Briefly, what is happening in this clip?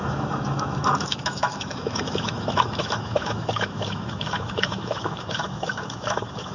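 Weimaraner lapping water from the stream of a push-button drinking fountain.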